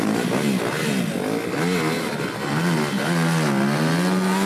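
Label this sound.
dirt bike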